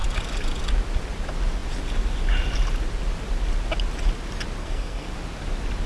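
Sea water sloshing and lapping around a kayak, with wind rumbling on the microphone and a few light clicks in the middle. There is a slightly louder splash near the end as a hooked bluefish and the umbrella rig are pulled up out of the water.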